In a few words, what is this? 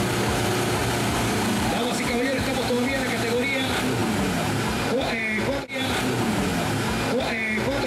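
truck engine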